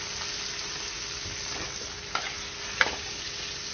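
Sliced chicken sizzling in a hot nonstick frying pan, a steady frying hiss. Two sharp clicks of metal tongs against the pan come about two and a half and three seconds in, as the pieces are turned.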